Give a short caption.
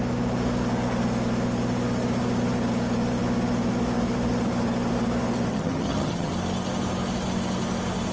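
A nearby engine running steadily at constant speed.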